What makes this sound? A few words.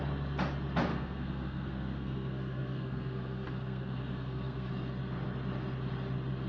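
earth plate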